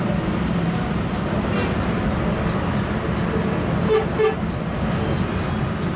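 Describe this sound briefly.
Steady engine and road noise inside the cabin of a moving intercity coach.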